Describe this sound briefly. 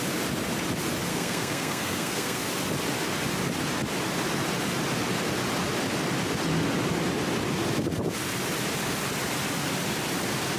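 Hurricane-force wind and driving rain: a loud, steady rush of noise with wind buffeting the microphone.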